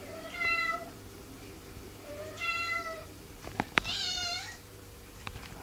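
Domestic cat meowing four times, each meow under a second long and about two seconds apart, demanding to be let out into the garden. Two sharp clicks come just before the third meow.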